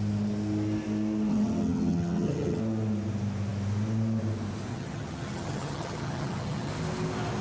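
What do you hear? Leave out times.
Street traffic noise.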